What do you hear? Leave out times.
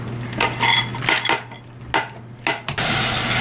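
A spoon clicking now and then against a ceramic bowl while eating.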